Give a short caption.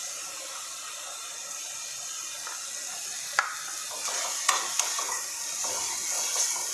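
Onion-tomato masala, with turmeric and red chilli powder just added, sizzling steadily in mustard oil in a kadai.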